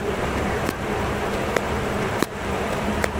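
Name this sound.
camera dial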